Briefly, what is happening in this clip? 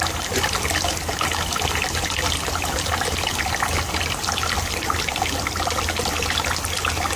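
Water pouring over a small concrete weir into a ditch, a steady trickling and splashing.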